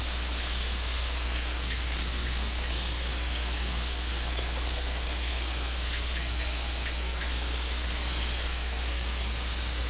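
Steady hiss with a low hum underneath, and a few faint taps of an Apple Pencil on the iPad's glass screen a little past the middle, as it types on the on-screen keyboard.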